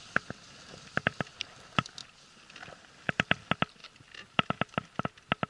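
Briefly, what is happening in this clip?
Baitcasting reel clicking in short rapid runs of sharp ticks, again and again, while the rod is loaded by a large red sea bream.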